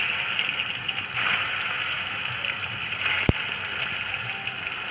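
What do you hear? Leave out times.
Pointed gourd (potol) pieces sizzling in hot mustard oil in a kadai.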